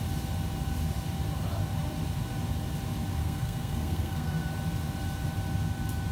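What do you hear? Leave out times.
Steady low drone of running machinery, with two faint steady high-pitched tones held over it.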